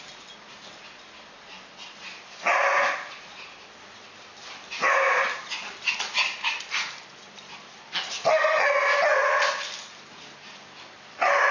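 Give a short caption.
Dogs barking in bursts while playing rough.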